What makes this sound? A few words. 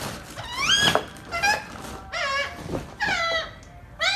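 parrot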